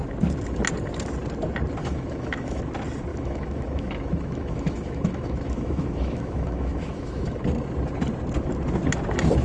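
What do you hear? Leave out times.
Mitsubishi Pajero Mk2 crawling over a rocky dirt track, heard from inside the cab.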